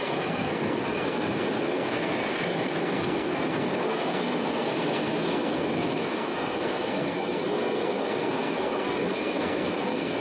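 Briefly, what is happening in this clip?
Passenger train running on the rails, heard from an open coach window: a steady rolling noise of wheels on track.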